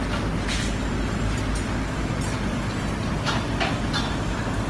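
Construction-site noise: a steady low rumble of machinery with a few short, sharp knocks scattered through it.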